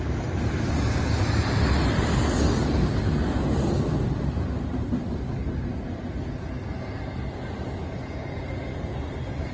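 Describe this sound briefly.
Double-stack intermodal freight train's container well cars rolling past on the rails, a steady rumble.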